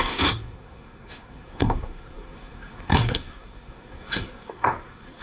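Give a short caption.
Hands handling small tools and drone parts on a workbench mat: scattered light clicks and knocks.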